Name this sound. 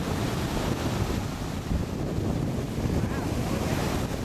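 ocean surf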